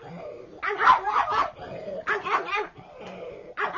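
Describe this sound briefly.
A pug barking in repeated short bursts, about ten in all, while it tugs at and shakes a plastic bag in play.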